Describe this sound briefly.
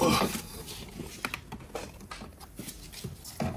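Plastic engine cover and air intake hose of a VW Golf FSI being handled and pressed into place: scattered light rubs, clicks and knocks.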